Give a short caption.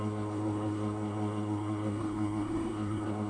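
Small ultrasonic cleaner running with coins in its water bath: a steady electric buzz over a faint hiss.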